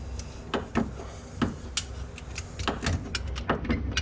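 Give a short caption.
Irregular metallic clicks and knocks of a wrench and bolts against the stamped-steel mounting plate of an aftermarket floor shifter as its bolts are worked and snugged down, over a steady low hum.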